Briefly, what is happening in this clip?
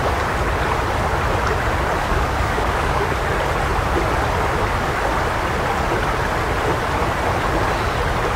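A small river flowing: a steady, even rush of water.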